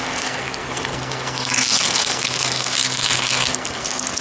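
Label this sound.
leaf litter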